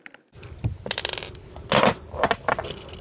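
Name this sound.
remote control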